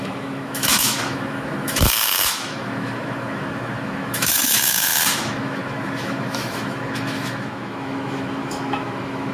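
Arc welder laying tack welds on steel pipe and plate: three separate bursts of crackling arc, a short one about a second in, a louder one at about two seconds and a longer one near the middle.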